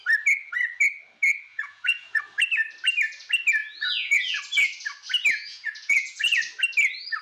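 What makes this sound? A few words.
bulbul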